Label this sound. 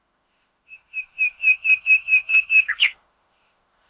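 bird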